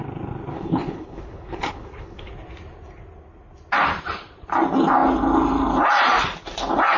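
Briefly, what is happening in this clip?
Shiba Inu guarding its food bowl.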